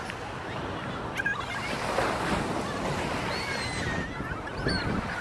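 Ocean surf washing steadily on a beach, with wind buffeting the microphone. Over it, in the middle, come several thin, high, wavering cries.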